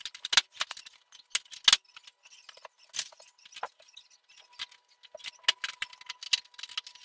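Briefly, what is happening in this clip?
Plastic casing of a split air conditioner's indoor unit being handled and fitted back on: irregular clicks, knocks and rattles, in dense flurries at times, as the panels are pushed and snapped into place.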